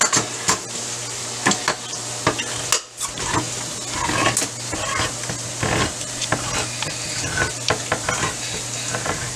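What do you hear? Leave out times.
Hand-crank can opener cutting around the lids of cans of kidney beans: a run of irregular metal clicks and scrapes, over a steady low hum.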